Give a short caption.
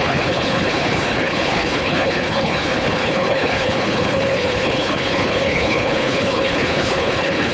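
A long freight train of tank cars, covered hoppers and boxcars rolling past at a steady speed: continuous wheel-on-rail noise with a steady tone running through it.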